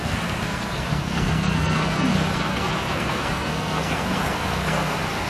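Strong wind and waves against the shore, with a low steady drone from about a second in until near the end.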